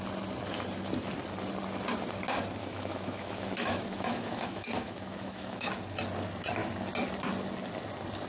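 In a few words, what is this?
stirring pot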